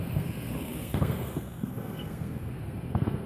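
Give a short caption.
Distant aerial firework shells bursting in a series of separate bangs.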